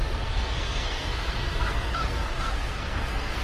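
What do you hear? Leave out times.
Steady outdoor background noise with a strong low rumble, with crows cawing.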